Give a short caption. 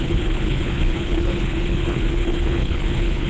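Boeing 787-8 Dreamliner cabin noise by the wing: jet engines running and the aircraft rumbling along the runway for takeoff. It is loud and steady throughout.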